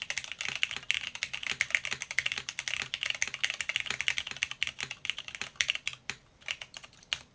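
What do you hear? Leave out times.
Continuous typing on a Frog TKL mechanical keyboard with Cherry MX Black Hyperglide linear switches, 60 g long springs, a half FR4 plate and CRP Tulip keycaps.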